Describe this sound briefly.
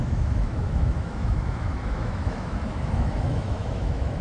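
Distant jet aircraft giving a steady low rumble.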